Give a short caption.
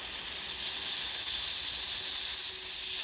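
Two firework skyrockets, one after the other.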